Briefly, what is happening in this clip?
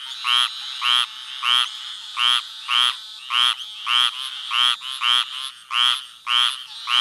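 Treefrog calling.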